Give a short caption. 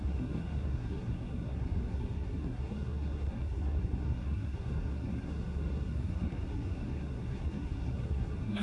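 A steady low rumble of large ships' diesel engines, with a deep, even hum.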